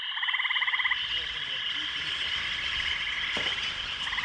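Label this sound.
frog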